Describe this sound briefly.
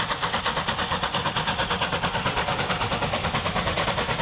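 Unrebuilt Bulleid Battle of Britain class Pacific No. 34081's three-cylinder exhaust beating rapidly and evenly as the engine works a freight train, growing steadily louder as it approaches.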